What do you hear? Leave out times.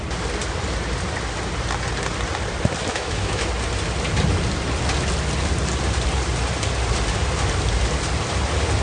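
Heavy thunderstorm downpour pouring steadily onto cars and pavement.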